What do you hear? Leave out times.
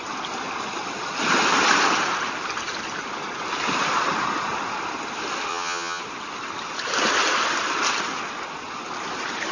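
Sea waves washing onto a rocky shore.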